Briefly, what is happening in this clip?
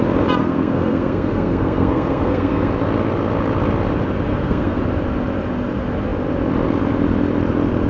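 Honda Beat 110 FI scooter's small single-cylinder four-stroke engine running while riding in traffic.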